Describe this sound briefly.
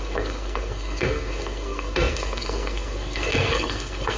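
A breaded rice arancino deep-frying in hot seed oil, sizzling steadily.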